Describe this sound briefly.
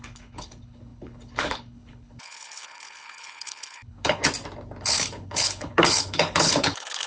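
Small hand ratchet clicking in quick runs as it tightens the mounting bolts of a motorcycle rear luggage rack. The runs are broken by a few abrupt cuts.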